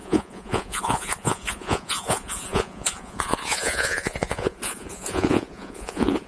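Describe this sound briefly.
Hard frozen ice being bitten and chewed, close to a clip-on microphone: a dense, continuous run of sharp cracks and crunches as a purple corn-shaped block of ice is broken up between the teeth.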